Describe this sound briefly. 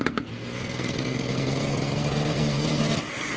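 Vintage enduro motorcycles revving hard as they pass one after another, the engine pitch rising and falling as riders open and close the throttle, with abrupt changes from one bike to the next.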